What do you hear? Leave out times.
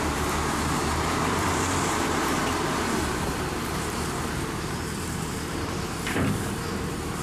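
Kubota DC-93 combine harvester's diesel engine running steadily as the crawler creeps forward onto a steel ferry deck.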